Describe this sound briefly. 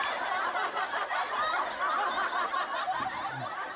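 Laughter from many voices together, slowly fading away.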